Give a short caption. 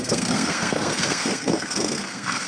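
2009 Mercury 8 hp four-stroke outboard motor running in a test barrel.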